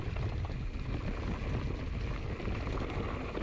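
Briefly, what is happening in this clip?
Wind buffeting the camera microphone on a 2021 Giant Trance X 29 full-suspension mountain bike riding down a dirt singletrack, with tyre rumble and small clicks and rattles from the bike.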